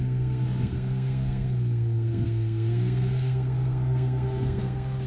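Outboard motor of an inflatable boat running steadily at speed, with water and wind rushing past the hull. The engine note dips briefly and recovers about halfway through.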